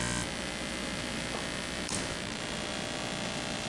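Low electrical mains hum that drops away about half a second in, leaving quiet room tone, with a single sharp click about two seconds in.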